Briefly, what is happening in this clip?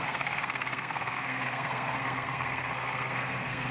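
Westland Sea King search-and-rescue helicopter hovering low, its rotors and twin turboshaft engines running loud and steady.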